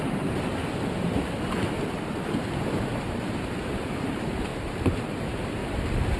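Whitewater rapids of a rocky brook rushing steadily around a kayak, with a single sharp knock about four and a half seconds in.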